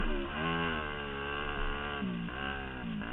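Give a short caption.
2002 Yamaha YZ250F's four-stroke single-cylinder engine carrying the dirt bike along a trail, its pitch rising and falling over and over as the throttle is worked and the gears are changed.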